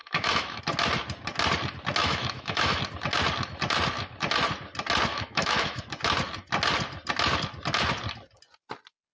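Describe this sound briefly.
Jawa 350 two-stroke twin being kicked over without catching.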